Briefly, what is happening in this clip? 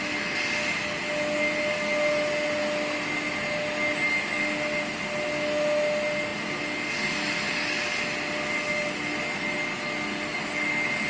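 Air-cooled spindles of a four-head CNC router running at high speed while cutting grooves into an MDF cabinet-door panel: a steady high whine with a rushing cutting noise that swells several times.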